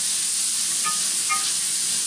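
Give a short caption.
Chicken breast pieces sizzling in hot bacon grease in a wok as they go in, stirred with a wooden spoon.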